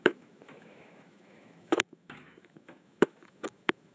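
About five sharp knocks at uneven intervals, with faint room noise between them.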